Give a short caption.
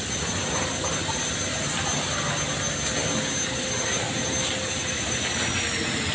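A machine running steadily.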